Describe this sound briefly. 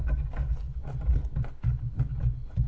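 Close-miked chewing of crispy fried food.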